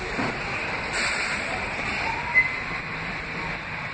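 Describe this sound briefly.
R46 subway train running past along the platform: a steady rush and rumble of steel wheels on rail.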